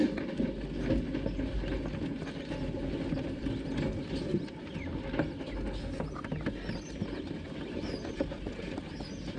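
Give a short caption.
Naked mole-rats scrabbling and shuffling over wood-shaving bedding and plastic close by: a continuous run of small scratches and taps with occasional sharper clicks.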